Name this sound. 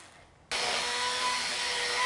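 chainsaw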